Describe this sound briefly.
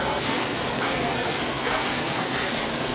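Loud, steady rushing noise like flowing water, even throughout.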